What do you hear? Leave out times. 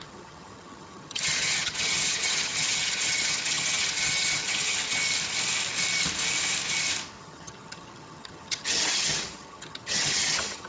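LEGO Technic tracked vehicle's electric motors and gear trains running in bursts under remote control.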